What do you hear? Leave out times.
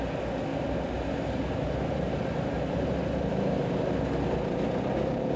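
Steady hiss of rain and tyres on a wet city street below.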